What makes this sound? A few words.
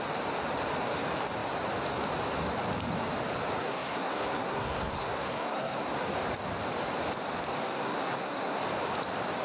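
rain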